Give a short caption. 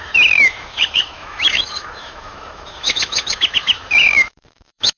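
Birds chirping: a short recording of bird calls.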